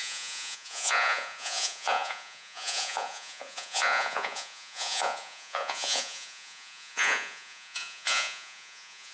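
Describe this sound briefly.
Gas hob igniter clicking rapidly as a burner is lit.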